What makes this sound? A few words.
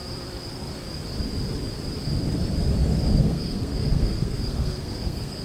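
thunder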